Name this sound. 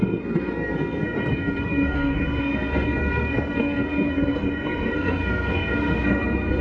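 train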